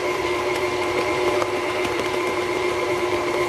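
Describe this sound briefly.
KitchenAid tilt-head stand mixer running steadily, its motor giving a constant whine as the beater mixes an egg into a creamed butter and molasses batter.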